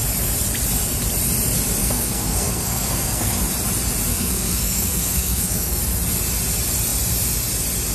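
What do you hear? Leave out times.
Aerosol spray paint cans hissing as paint is sprayed onto the surface of a tub of water for hydro dipping.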